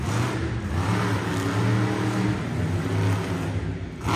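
Monster truck engine revving up and down, with a brief louder surge of noise near the end.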